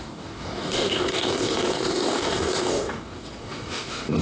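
Someone sipping a drink from an aluminium can close to the microphone: about two seconds of crackly, gurgling liquid sound.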